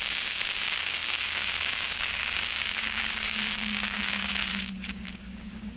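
2001 Chevrolet Cavalier Z24 on the move: loud rushing, crackling wind buffeting on the microphone, which falls away about four and a half seconds in as the car slows, leaving a steady low hum.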